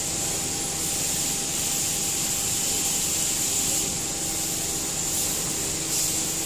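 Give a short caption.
Steady machine-shop noise: machinery running continuously with a constant hum and hiss.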